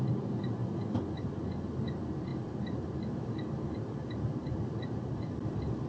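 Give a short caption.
Box truck cab noise, engine and road rumble, as the truck slows to a stop.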